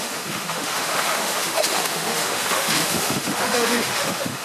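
Water splashing and churning against a boat's hull as a hooked shark thrashes at the side, with wind on the microphone.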